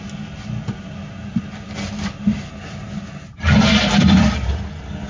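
Toilet being flushed. A few faint rustles of paper towels come first, then a sudden rush of water about two-thirds of the way in, loudest for about a second before dying down. The flush is a test for a leak at the toilet's base.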